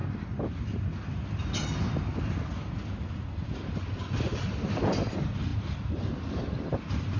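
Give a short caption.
Double-stack container freight train's well cars rolling past close by: a steady heavy rumble of steel wheels on rail, with repeated clatter as each set of wheel trucks goes by.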